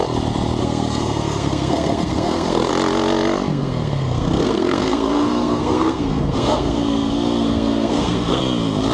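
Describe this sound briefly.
Motocross dirt bike engine heard up close from on the bike, its pitch rising and falling over and over as the rider works the throttle through the gears around the track.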